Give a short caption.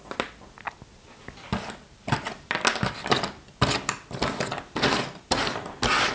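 Cardboard jigsaw puzzle pieces being sifted and pushed around in a loose pile on a wooden table.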